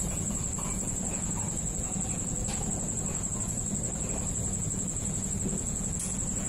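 Cricket trilling: one high, continuous note with a fast, even pulse.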